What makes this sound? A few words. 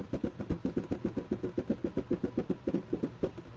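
plastic box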